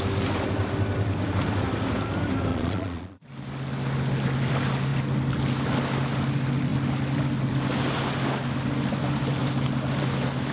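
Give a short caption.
Wind rushing across the microphone over a low steady engine drone from the passing cruise ship Emerald Princess.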